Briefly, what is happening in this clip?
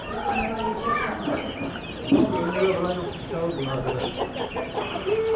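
Chickens clucking.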